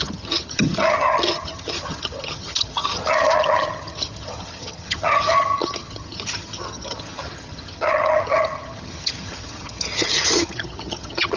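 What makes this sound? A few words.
dog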